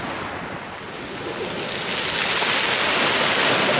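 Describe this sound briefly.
Black Sea surf breaking and washing up a pebble beach.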